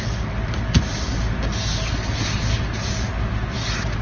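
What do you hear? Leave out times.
A sheet of paper rustling and sliding on a wooden tabletop as it is folded and creased by hand, in several short swishes.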